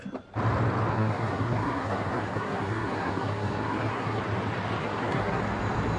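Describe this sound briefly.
Street traffic noise.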